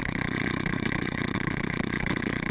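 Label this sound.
siren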